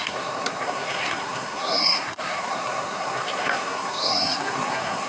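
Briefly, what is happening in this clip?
Steady running noise of a boat on the water.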